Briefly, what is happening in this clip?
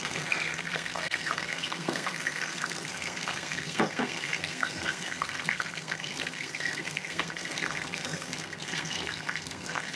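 Whole spices (bay leaf, black peppercorns and green cardamom) sizzling steadily in hot oil in a kadai, with a few light clicks as a wooden spatula stirs them.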